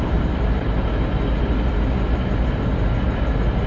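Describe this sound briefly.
Diesel locomotive idling steadily: a constant low rumble with several steady whining tones over it.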